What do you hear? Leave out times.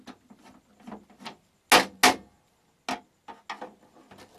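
Screwdriver turning out the screws of a CRT television's plastic back cover: irregular clicks and scraping of metal on plastic.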